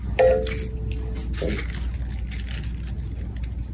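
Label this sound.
marker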